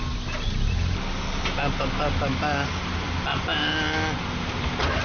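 Car engine running at low revs under light load while it pushes a dead pickup truck along, a steady low rumble. Muffled voices come in briefly partway through.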